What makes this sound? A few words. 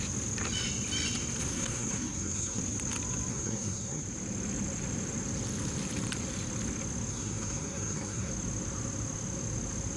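insects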